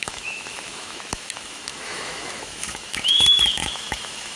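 Footsteps pushing through dry grass and birch scrub, with twigs cracking and snapping underfoot. A louder burst of cracking about three seconds in comes with a brief high-pitched tone.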